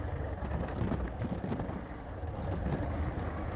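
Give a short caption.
Motorcycle engine running steadily under way on a rough dirt track, with occasional short knocks as it rides over bumps.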